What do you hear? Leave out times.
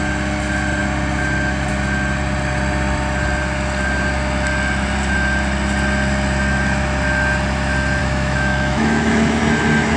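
Marine Travelift boat hoist's engine running as the lift drives along, with its travel alarm giving a steady, evenly repeated beep.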